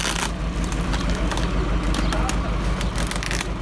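Bubble wrap around a solar panel rustling and crackling as it is handled and pulled open, with a brief louder crinkle just after the start.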